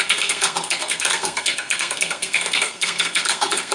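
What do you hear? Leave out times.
Typing on a 60% mechanical keyboard with clicky Gateron Green switches and round typewriter-style keycaps.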